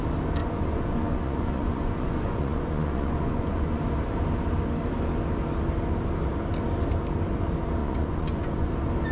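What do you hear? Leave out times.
Scattered metal clicks and taps of hand tools working on a trailer brake's slack adjuster and its pins.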